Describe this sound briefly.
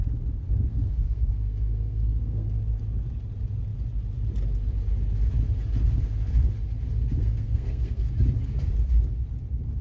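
Car engine and tyre rumble heard inside the cabin while driving up a rough, wet dirt road, rising and falling with the road.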